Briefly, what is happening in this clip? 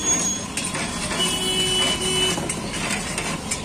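Street traffic: vehicles running and passing.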